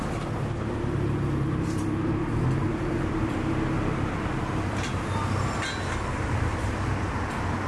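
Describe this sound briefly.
Steady rumble of road traffic, with a few light metallic clinks of steel tongs against stainless bowls.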